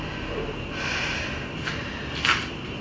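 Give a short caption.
A woman breathing hard and catching her breath after exertion, with a few short light clicks and knocks.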